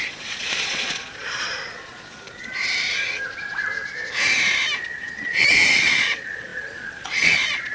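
Very young tiger cub crying, a series of about six high, rasping mewing calls. A thin steady high tone runs behind them.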